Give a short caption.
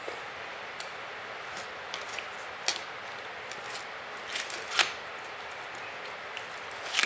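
Capybara biting and chewing juicy watermelon.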